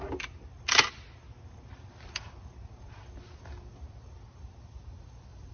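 Semi-automatic shotgun being handled on a shooting rest: a few light clicks, then a sharper metallic clack about half a second in, as the gun is loaded and its action closed. A single faint click follows a little later, then only quiet outdoor background.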